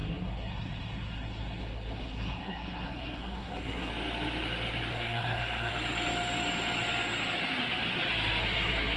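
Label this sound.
excavator engine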